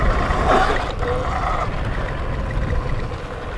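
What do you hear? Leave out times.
Wind rushing over the rider's camera mic and tyres rolling over rough grass as an electric dirt bike rides across a field, with a faint steady whine underneath.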